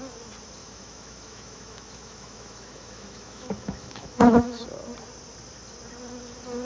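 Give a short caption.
Honey bees buzzing around an opened hive. Single bees pass close now and then with a rising and falling hum.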